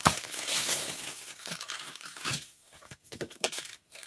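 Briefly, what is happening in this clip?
Clear plastic wrapping crinkling and rustling in bursts as it is pulled off a tote bag's handles, with two short lulls.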